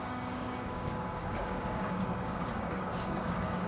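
Inside a moving tram: steady running rumble and hum of the car on the rails, with scattered light clicks and rattles from the car body.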